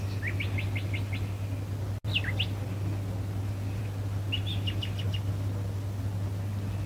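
Small birds chirping faintly in the background: a quick run of short high notes, a couple of sharp calls a little later, then another rapid run of notes about two-thirds of the way in, over a low steady hum.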